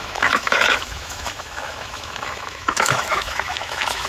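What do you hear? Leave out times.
Irregular rustling and crackling in leaf litter and undergrowth, with a few sharp snaps scattered through it.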